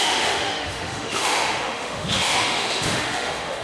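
Squash rally: the ball is struck by racquets and hits the walls in sharp knocks roughly once a second, with shoes squeaking on the wooden court floor.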